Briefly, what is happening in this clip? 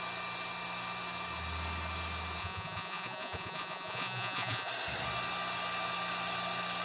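Tormach PCNC 1100 CNC mill spindle running a form tap into titanium through a tension-compression tapping head: a steady machine whir with a high hiss over it, changing pitch several times as the spindle speeds up, slows and starts again.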